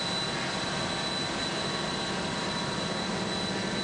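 Steady drone of an offshore gas platform's machinery, with a thin, steady high whine over a low hum.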